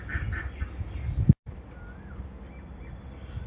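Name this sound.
duck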